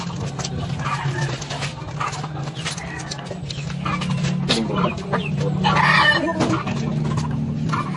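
Chickens clucking in the yard, with a louder rooster crow about five and a half seconds in, over a steady low hum.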